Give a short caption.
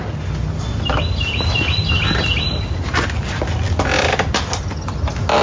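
Handling noise in the cargo area of a Ford Expedition.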